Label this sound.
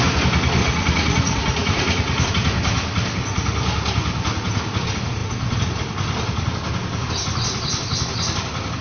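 vehicle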